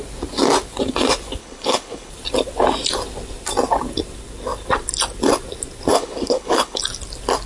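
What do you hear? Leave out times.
A person chewing and biting grilled pork and fresh greens: irregular crunches and mouth clicks, with a few louder bites spread through.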